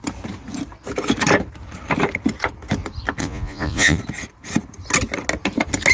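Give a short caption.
Aluminium seat rails in a VW California's floor being slid forward and lifted off by hand: a run of small metallic clicks, knocks and rattles.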